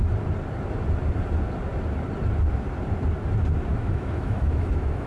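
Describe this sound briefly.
Road and tyre noise inside the cabin of a Jaguar I-Pace electric car cruising down a street: a steady low rumble with no engine note, and a few faint clicks.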